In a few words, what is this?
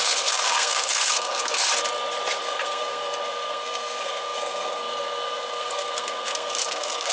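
plastic packaging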